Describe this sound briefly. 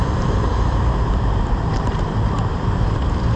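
Steady wind rushing over the microphone of a camera on a moving bicycle, over the rumble of car traffic alongside, with a few faint ticks.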